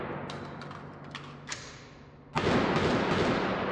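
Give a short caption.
Gunshots: the long echoing tail of one shot dies away.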